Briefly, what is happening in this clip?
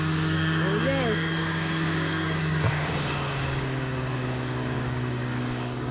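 The snowmobile engine and propeller of a homebuilt ultralight seaplane running hard for takeoff.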